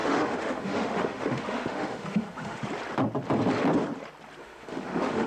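A loaded canoe being launched and boarded: the hull and gear bump and knock, with two sharp knocks near the middle, over a noisy background.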